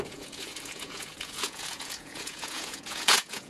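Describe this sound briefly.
Clear plastic packaging crinkling and tearing as it is pulled open by hand, in irregular crackles.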